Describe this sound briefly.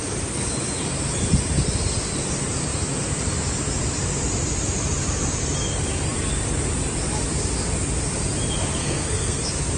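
Outdoor ambience of faint insect chirring over a steady low hum.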